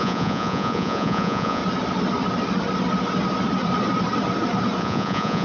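Steady background hiss with a faint, constant high whine running underneath, even and unchanging throughout.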